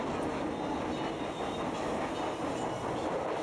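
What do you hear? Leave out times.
Steady running noise of a moving electric commuter train, heard from inside the carriage.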